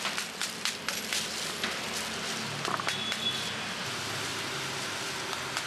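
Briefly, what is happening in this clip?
Wooden stick beating the rind of a halved pomegranate held over a plastic basin, knocking the seeds loose.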